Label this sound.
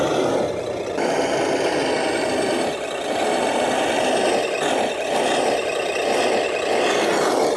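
RC truck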